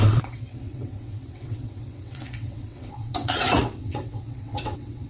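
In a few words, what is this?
boiling water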